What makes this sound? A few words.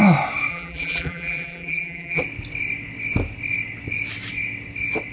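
cricket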